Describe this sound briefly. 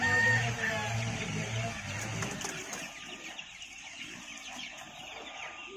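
A flock of gamefowl chickens clucking.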